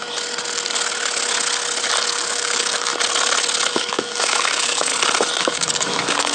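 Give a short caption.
A thin wooden stick rubbing and scraping over the leather laces and shell of a Wilson A2K baseball glove: a steady scratchy rustle full of small clicks.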